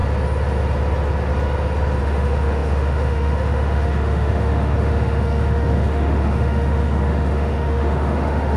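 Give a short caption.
Interior of a 1992 Stewart & Stevenson Apollo T-40 transit bus at steady freeway speed: its Detroit Diesel Series 50 inline-four diesel and drivetrain droning with a strong low hum, mixed with road and tyre noise, unchanging throughout.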